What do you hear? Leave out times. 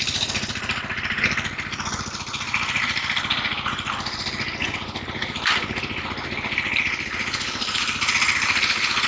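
Hands pulling plant roots and mud from a wet pond bed: wet squelching and rustling over a steady background noise.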